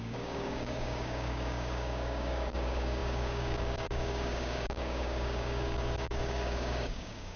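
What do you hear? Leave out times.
Takeuchi TB230 mini excavator's diesel engine running as the machine tracks along on rubber tracks, in short recordings cut one after another. The level steps up or down at each cut, some stretches clearly quieter than others, as standard rubber tracks are compared with TerraTrack Plus tracks.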